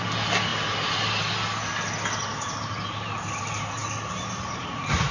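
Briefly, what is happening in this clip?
Steady low mechanical hum, like a motor or engine running.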